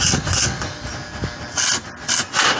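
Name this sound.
metalwork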